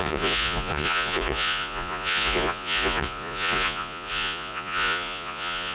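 Footsteps crunching on dirt and gravel, about two steps a second.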